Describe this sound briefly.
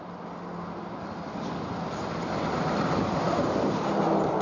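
Heavy flatbed lorry carrying a loader crane driving past close by.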